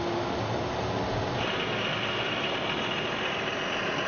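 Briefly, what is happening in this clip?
Diesel truck engine sound from the loudspeaker sound modules of 1:14-scale RC model trucks, idling and running slowly, over the steady din of a busy exhibition hall.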